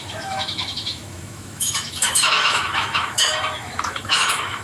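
Rosy-faced (peach-faced) lovebirds calling. Soft, high chattering at first, then from about two seconds in, loud, harsh, screechy calls in quick runs.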